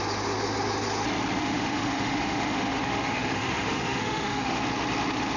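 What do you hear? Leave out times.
New Holland Dabung 85 tractor's four-cylinder diesel engine running steadily under load, driving a wheat thresher through its PTO, together with the clatter of the thresher.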